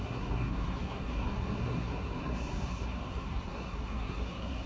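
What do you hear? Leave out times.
Okayama Electric Tramway streetcar running along street track, heard from inside the cab.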